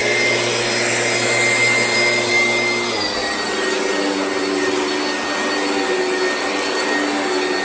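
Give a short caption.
Oreck XL upright vacuum cleaner running on carpet.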